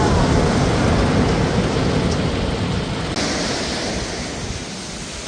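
Sea surf breaking and washing up a sandy beach: a steady rushing noise whose tone changes abruptly about three and a half seconds in, then slowly eases.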